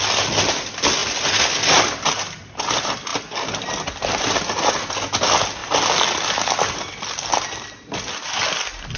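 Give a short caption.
Aluminium foil crinkling and crackling as it is folded and pressed around a whole fish to make a parcel.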